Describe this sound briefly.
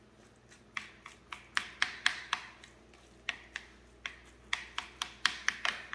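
Plastic rice paddle cutting and folding sushi rice in a glass baking dish, mixing in grated ginger.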